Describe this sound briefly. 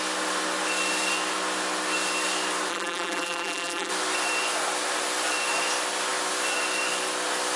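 Yadong SYS-901 automatic tunnel car wash running: a steady hum of its motors and pumps under the hiss of water jets spraying a car.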